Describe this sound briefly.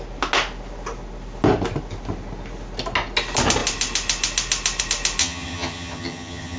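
Kitchen utensils, a bottle and a wooden spatula clicking and knocking on the counter and frying pan, with a few louder clunks.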